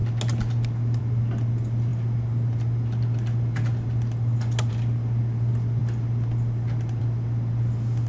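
A handful of scattered computer mouse and keyboard clicks over a steady low electrical hum.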